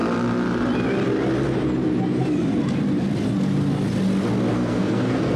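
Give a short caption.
Small four-stroke engine of a mini shifter ATV racing flat out.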